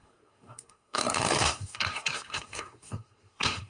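Tarot deck being shuffled by hand: a rustling flutter of cards about a second in, then a few light clicks of card edges and another short rustle near the end.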